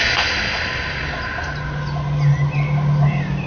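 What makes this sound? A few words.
breathing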